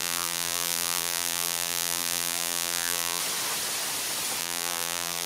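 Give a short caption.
Steady outdoor hiss with a few faint, short calls from a large flock of birds flying up over the water.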